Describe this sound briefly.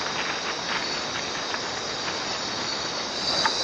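Forest stream running over rocks, a steady wash of water.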